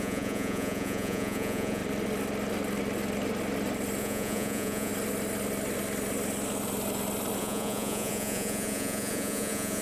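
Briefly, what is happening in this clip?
Woodland Mills HM126 portable bandsaw mill's gas engine running steadily under load as the band blade cuts along a weathered white oak slab.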